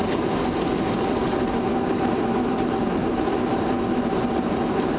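Steady cabin noise of a Boeing 737-300 taxiing, its CFM56-3 jet engines running at low thrust: an even hum with a couple of held tones.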